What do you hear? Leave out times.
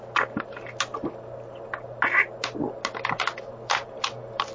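Thin aluminum drink pouch with a built-in spout crinkling and crackling in the hands as it is held and squeezed for drinking.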